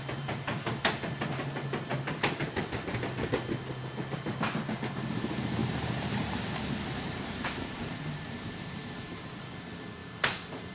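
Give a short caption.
A cargo pallet of wooden ordnance crates being pushed over the roller floor of a C-17 cargo hold.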